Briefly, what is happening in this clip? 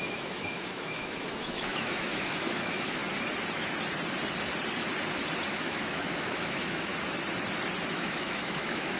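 Steady rush of a rocky stream, with birds chirping and trilling over it now and then.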